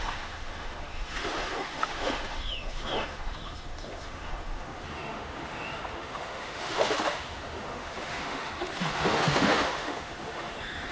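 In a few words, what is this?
running water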